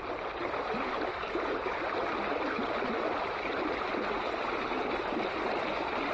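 Shallow creek current rushing steadily over a riffle close by.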